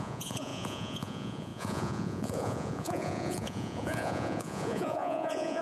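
Basketball being dribbled on a hardwood gym floor: a string of sharp bounces at irregular spacing, with voices in the background.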